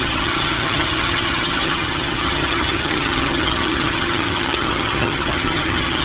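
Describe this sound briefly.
A car driving, heard from under the body beside the front wheel: steady road and tyre noise with an engine hum.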